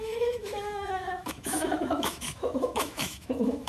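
Young infant vocalising: one long coo over the first second or so, then a run of short, choppy whimpers that turn to fussing, on the verge of crying, near the end.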